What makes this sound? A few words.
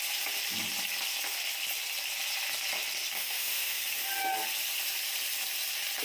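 frying food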